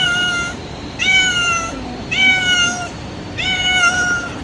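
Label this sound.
cat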